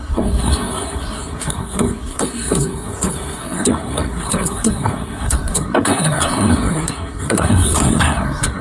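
Pigeons cooing softly, with scattered clicks and knocks and a couple of low thumps.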